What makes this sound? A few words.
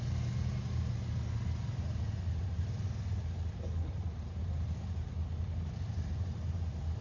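ATV engine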